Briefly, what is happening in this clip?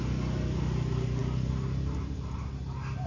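A few sharp clicks of plastic and metal parts being handled while the carburettor and air box of a Yamaha Jupiter MX are refitted, over a steady low drone.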